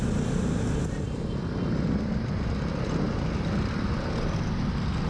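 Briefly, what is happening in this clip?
A motorcycle running along a city street with surrounding traffic, heard from a camera on the bike, with heavy wind rumble on the microphone. Steady throughout with no sharp events.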